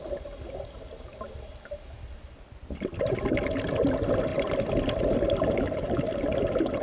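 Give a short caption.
A scuba diver breathing through a regulator, heard underwater.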